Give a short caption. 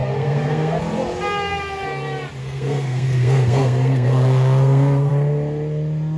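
Rally car engines revving hard through a hairpin, the pitch climbing through the gears and falling on braking and downshifts.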